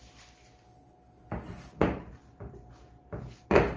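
Four dull knocks and thuds, the loudest near the end, as risen yeast dough is punched down and worked by hand in a glass bowl.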